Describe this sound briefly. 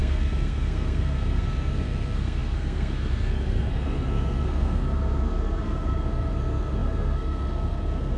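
Helicopter in flight, heard from inside the cabin.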